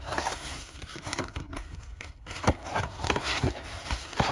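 Cardboard game box being opened and its printed card and paper contents handled: scattered rustling, light scrapes and small taps of card.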